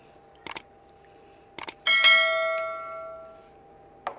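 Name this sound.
glass bowl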